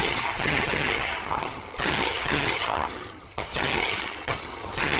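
Gunshots fired in quick, irregular strings: about ten shots, some in close pairs about half a second apart, each with a short echoing tail.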